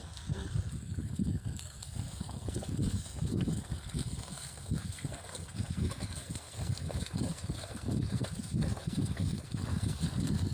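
A pair of Hallikar bullocks hauling a wooden plough through a flooded paddy field: water and mud sloshing and splashing around their hooves and the plough, in irregular surges every second or so.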